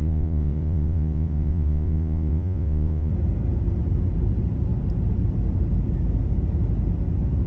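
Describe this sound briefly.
Steady low rumble of engine and airflow noise inside the cabin of a Boeing 737-800 descending on approach, with a faint high steady tone above it.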